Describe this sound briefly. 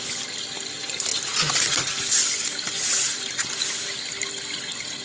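Tarot cards being shuffled and spread by hand.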